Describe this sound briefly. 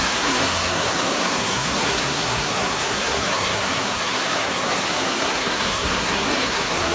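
Small, shallow mountain creek running over rocks: a steady rush of water.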